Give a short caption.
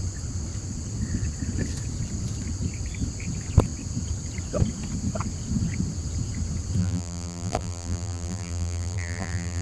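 Steady chorus of insects in a tropical clearing, with short bird chirps now and then. Scattered sharp clicks and light knocks come from hand digging in the soil close by.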